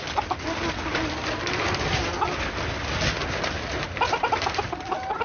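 Silkie chickens clucking softly, with a quick run of clucks about four seconds in: the blue silkie rooster calling a hen over to food (tidbitting). Wind rumbles on the microphone throughout.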